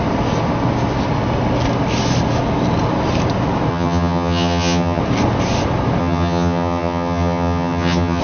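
Short scraping rustles from an old tractor's steering shaft and column being worked, with a sharp metallic click about eight seconds in, over a steady background hiss.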